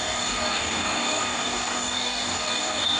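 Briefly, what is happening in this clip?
Electric motor running with a steady high whine, its pitch wavering slightly now and then.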